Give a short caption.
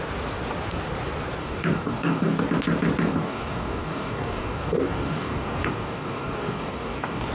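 Wood fire crackling.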